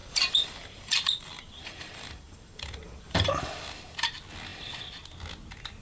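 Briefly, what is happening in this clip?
Caulking gun clicking as its trigger is squeezed and released, pushing tile adhesive out of the cartridge in short beads; scattered sharp clicks.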